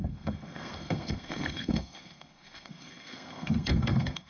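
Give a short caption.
Handling noise as a small fish is swung in on the line and grabbed in a small boat: irregular clicks, knocks and rustling of a jacket sleeve.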